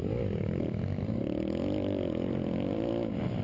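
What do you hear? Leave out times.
Onboard sound of a pit bike racing on a dirt motocross track: its engine revs up and falls back over and over as the rider accelerates, shifts and brakes through the corners.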